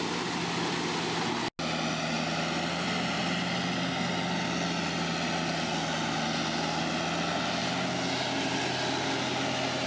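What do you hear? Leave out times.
Kubota tractor's diesel engine running steadily under load as it pulls a rotary tiller through wet mud on steel cage wheels.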